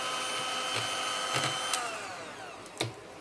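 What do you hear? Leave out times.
Hand-held electric mixer running steadily with a whine as its beater stirs viscous gel base in a plastic beaker.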